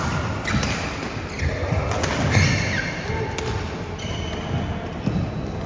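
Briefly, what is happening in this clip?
Badminton play in an indoor hall: rackets striking the shuttlecock over and over, including hard smashes, with short high squeaks of shoes on the court floor.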